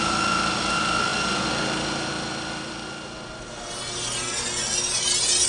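A bench grinder runs with a steady whine while the steel edge of a Damascus saber is ground sharp against its abrasive wheel, a hiss of metal on grit. Toward the end a sweeping high hiss comes in.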